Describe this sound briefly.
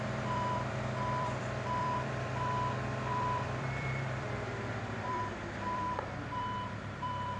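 Nagano Kogyo NUZ090D crawler-mounted articulating boom lift running as the boom moves.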